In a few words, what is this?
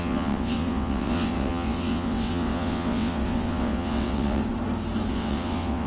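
cat brushing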